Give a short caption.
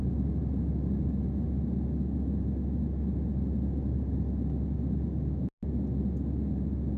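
Steady engine and airflow noise inside the cabin of a jet airliner climbing after takeoff, deep and even.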